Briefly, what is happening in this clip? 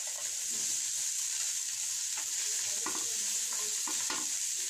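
Shredded cabbage, carrot, capsicum and chicken stir-frying in oil in a karahi: a steady sizzle with irregular scrapes and rustles as a spatula turns the vegetables over.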